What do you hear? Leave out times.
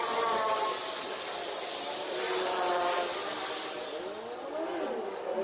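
Electric rotary car polisher running with its pad on car body paint, a high motor whine over a wavering lower hum.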